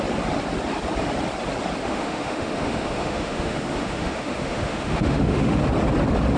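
Small waves breaking gently and washing up the sand, a steady hiss of water that grows louder about four and a half seconds in as a bigger wave comes in.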